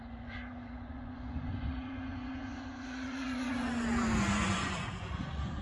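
Radio-controlled CARF Ultra Flash Evo model jet's turbine whining as it flies by. Its steady note drops in pitch about four and a half seconds in as the jet passes closest, with the rush of the jet loudest at that moment. A short sharp click comes just before the end.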